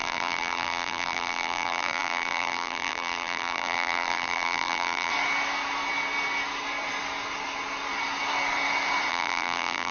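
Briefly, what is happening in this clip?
Handheld hair dryer blowing hair dry.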